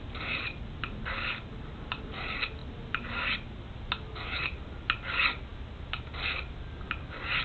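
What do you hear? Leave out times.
Pocket knife blade drawn across a hand-held sharpening plate: faint, short scraping strokes repeated more than a dozen times, with small clicks between them.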